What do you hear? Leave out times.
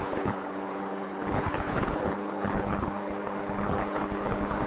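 Onboard sound of a radio-controlled ASW28 scale model glider's nose motor and propeller running steadily in flight: a steady droning tone under heavy wind rush and buffeting on the onboard microphone.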